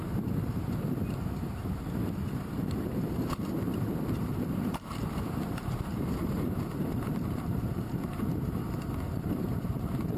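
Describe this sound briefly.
Steady rumble of a bicycle rolling along a paved path, picked up by a handlebar-mounted action camera: wind buffeting the microphone and tyre and road noise.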